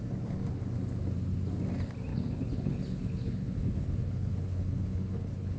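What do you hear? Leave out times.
Steady low rumble of wind buffeting the microphone outdoors by a trout stream, with the stream's rushing water under it.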